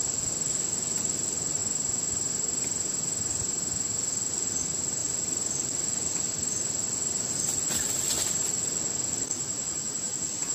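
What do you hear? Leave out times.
An insect's steady, unbroken high-pitched trill, with a few faint clicks.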